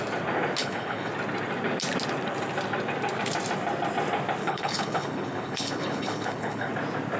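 Hard sea snail shells clicking and knocking against each other as they are handled and dropped into a coconut-husk container: a few sharp, scattered clicks over a steady background hiss.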